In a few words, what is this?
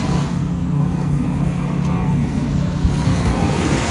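ocean waves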